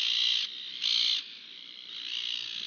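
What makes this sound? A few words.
magpie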